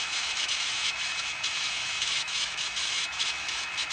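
Ghost-detector app on a smartphone playing hissing static that flickers in quick, irregular pulses over a faint steady high tone.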